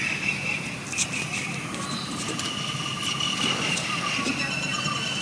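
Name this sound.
animal calls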